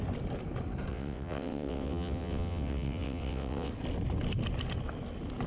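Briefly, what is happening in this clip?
Mountain bike riding down a dirt singletrack: wind rushing over the microphone, with the tyres running over dirt and the bike rattling and clicking over bumps.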